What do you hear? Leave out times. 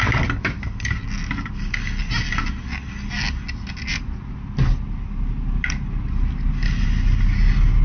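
Lego Duplo plastic bricks handled and pressed together onto a toy base: irregular clicks, taps and scrapes of hard plastic.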